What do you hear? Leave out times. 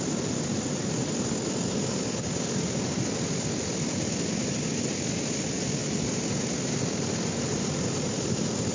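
Muddy flash-flood water rushing through a grove, a loud steady rush with no breaks.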